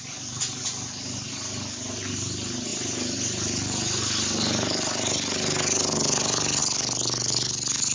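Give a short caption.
Outdoor ambience.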